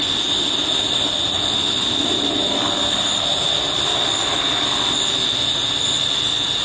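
Steady low drone of a distant aircraft, which the uploader takes for a police helicopter. It swells a little about two seconds in, over a constant high-pitched whine.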